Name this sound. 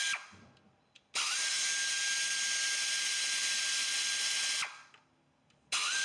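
air ratchet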